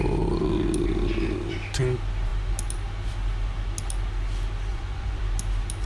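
Computer keyboard and mouse clicking: several sharp, scattered clicks in the second half, some in quick pairs, as a value is typed into a field, over a steady low electrical hum.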